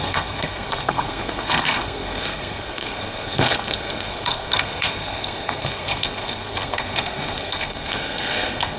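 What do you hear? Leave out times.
Irregular small clicks and ticks of a screwdriver working out the screws that hold a laptop's hard drive in place, with metal parts clicking against the chassis.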